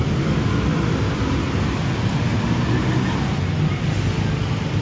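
Busy city street traffic: a steady rumble of car and motorbike engines and tyres around a pedestrian crossing.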